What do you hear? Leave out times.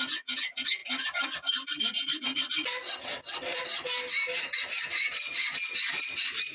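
Quick, repeated rasping strokes from a file or sandpaper worked back and forth by hand, shaping a kunai's handle.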